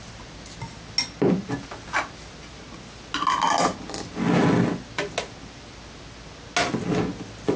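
Glass jars knocking and clinking as they are picked up and set down on a tabletop among ceramic bowls, with a cluster of clinks a little past three seconds and a short rasping noise just after, then a few more knocks near the end.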